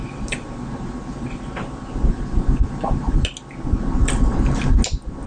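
Close-up eating sounds: food being handled and peeled by hand and chewed, with scattered soft clicks and low thumps and a louder crackling rustle near the end.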